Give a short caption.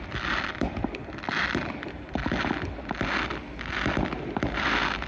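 Fireworks display: a rapid, uneven string of sharp bangs from shells and launches.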